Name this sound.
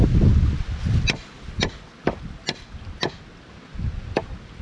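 cooking utensils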